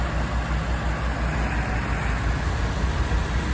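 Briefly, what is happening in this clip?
Massey Ferguson 385 tractor's diesel engine running steadily under load as it powers a thresher, with the low, even hum of the engine and the thresher's churning mixed in.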